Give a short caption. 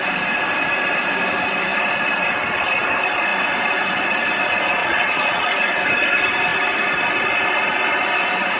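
Steam locomotive exhaust beating quickly and evenly as the train runs, heard from an open carriage window. After a short break, the GWR Manor-class 4-6-0 locomotive 7802 Bradley Manor stands still and hisses steam steadily.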